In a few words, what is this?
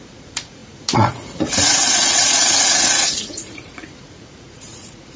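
safety razor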